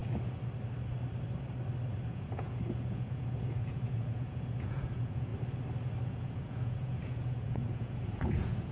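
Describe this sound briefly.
Toyota FJ Cruiser engine running at a low, steady crawl while climbing a rocky trail.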